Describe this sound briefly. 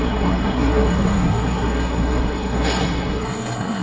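City street traffic ambience: a steady hum of passing vehicles.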